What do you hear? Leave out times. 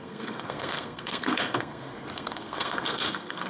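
A marker and paper being handled on a table: a string of irregular clicks, taps and scratchy rustles.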